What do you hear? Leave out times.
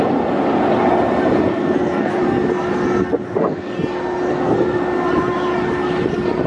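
Bolliger & Mabillard stand-up roller coaster train running along its steel track: a loud, continuous rumble of wheels on rail, with a steady hum running underneath it.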